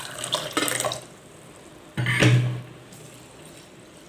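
Water pouring from a steel jug into a glass bowl of soaking rice and urad dal, tailing off about a second in. A short dull knock follows about two seconds in.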